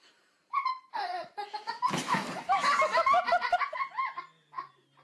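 People laughing in several loud bursts, with a short loud rush of noise about two seconds in.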